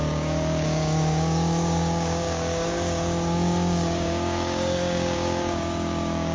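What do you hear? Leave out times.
ECHO PAS2620 power head's two-stroke engine running at high throttle, driving an articulating hedge trimmer attachment.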